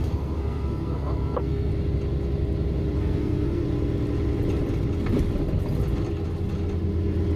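Dump truck's diesel engine running steadily under way, heard from inside the cab as a low drone with road noise, with a couple of faint clicks.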